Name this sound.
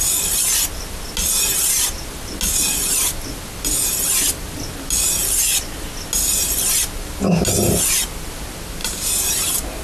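knife sharpening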